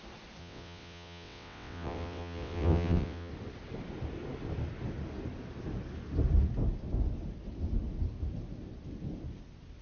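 Thunder from a close, vigorous thunderstorm. A deep rumble builds about one and a half seconds in, with two loud peaks about two and a half and six seconds in, then rolls on and eases off near the end.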